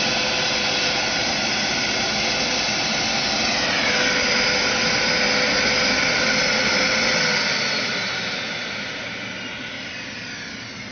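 Small gas turbine jet engine, the gas producer of a turboshaft go-kart engine, running with a steady whine. About three and a half seconds in its pitch drops, and from about seven and a half seconds in it winds down and fades as it is shut down at the end of a test run.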